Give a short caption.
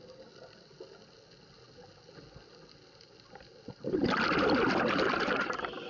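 Scuba diver breathing through a regulator underwater.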